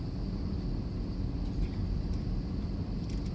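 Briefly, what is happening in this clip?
Steady low rumble of an airliner taxiing, engines and cabin air heard from inside the passenger cabin.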